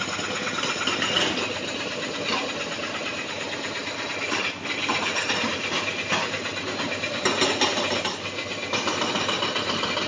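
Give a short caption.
Pneumatic rock drill running continuously: a fast, even hammering rattle with a steady hiss.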